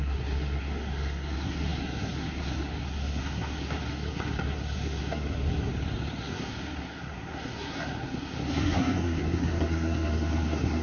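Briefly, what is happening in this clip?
Diesel engine of a JCB 537 telehandler running steadily while towing a tank hull on a chain; it dips briefly.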